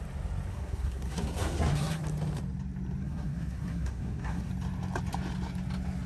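Jeep Cherokee engine running steadily at low revs under load as it crawls over boulders, with scattered clatter and knocks of tyres and rock and a louder noisy stretch about two seconds in.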